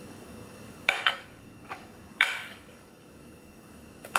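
Cooked sushi rice being scooped by hand out of a metal rice-cooker pot: about five short scrapes and knocks against the pot, each fading quickly.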